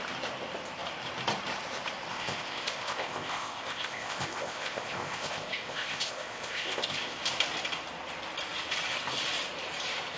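Boiled crawfish tumbling out of a perforated metal boil basket onto newspaper: a continuous clattering patter of shells, with scattered louder clicks.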